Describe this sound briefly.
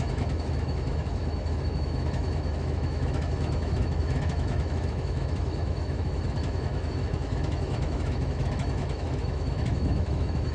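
BNSF diesel-electric locomotive idling steadily, a deep low rumble with a faint steady high whine over it.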